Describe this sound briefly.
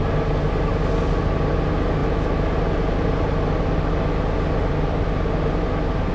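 City bus engine idling steadily.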